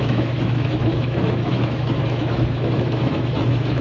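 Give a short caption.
Kenmore dishwasher running mid-cycle: a steady low motor hum with an even wash of noise over it, unchanging throughout.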